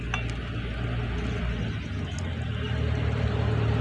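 Warm sugar syrup poured from a steel saucepan into a glass bowl of fried gulab jamuns: a soft, steady trickle that grows a little louder, over a steady low hum.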